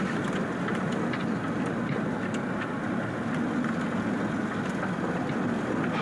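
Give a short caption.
Steady driving noise heard from inside a car or truck on a gravel road: a low engine hum under tyre noise, with scattered small clicks and ticks.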